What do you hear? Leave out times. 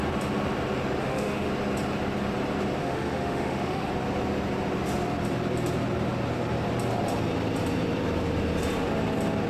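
Mercedes-Benz O530 Citaro city bus heard from inside the passenger cabin: a steady engine and drivetrain drone with road noise.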